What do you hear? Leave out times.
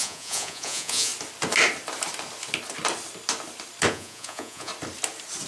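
Rubber door boot of a Samsung front-loading washer being worked back onto the rim of the door opening by hand.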